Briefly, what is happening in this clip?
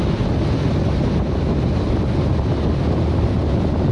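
Rough sea surf breaking and washing over rocks, mixed with strong wind rumbling on the microphone.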